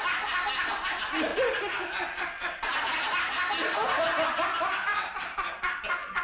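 Men laughing heartily and loudly, without a break.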